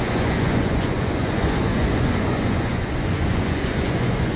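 Heavy surf breaking on shore rocks in a big winter swell, with strong wind buffeting the microphone in a steady, unbroken noise.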